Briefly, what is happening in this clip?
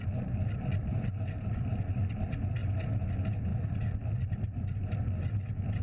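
Wind rushing over a bike-mounted GoPro microphone and mountain-bike tyres rumbling on the path at speed: a loud, steady low rumble.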